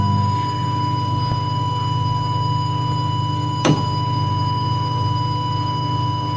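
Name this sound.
test tone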